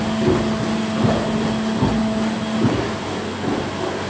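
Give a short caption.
Equine water treadmill running with a horse walking on it: a steady machine hum and rumble over water churning and splashing around the horse's legs.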